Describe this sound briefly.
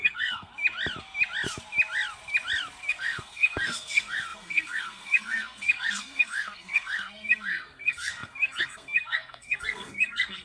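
Cockatiel giving its laugh.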